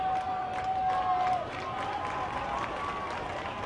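Crowd noise from the stands of a ballpark, with faint distant voices and scattered clapping, and a steady high tone held for about a second and a half at the start.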